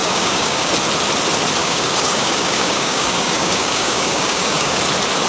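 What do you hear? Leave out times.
Steady rain falling on wet pavement: an even hiss with scattered faint drop ticks.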